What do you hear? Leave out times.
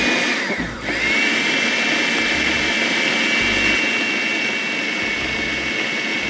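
Electric food processor running a pastry dough of flour, cold butter and water, with a steady motor noise and a high whine.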